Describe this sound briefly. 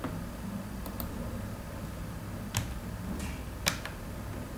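Sparse keystrokes on a computer keyboard: a handful of separate sharp clicks, irregularly spaced.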